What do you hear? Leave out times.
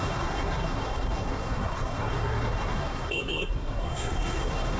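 Motorcycle riding at highway speed among trucks: a steady rumble of engine, wind and road noise, with vehicle horns sounding now and then.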